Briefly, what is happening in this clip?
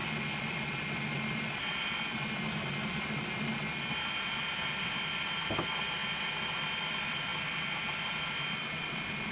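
Homemade bench grinder, a washing-machine motor belt-driving a grinding wheel and a buffing wheel, running steadily with nothing against the wheels: a low hum with a steady high whine.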